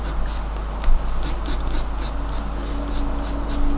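Graphite pencil sketching on watercolour paper: a run of short, irregular scratchy strokes as a round shape is drawn.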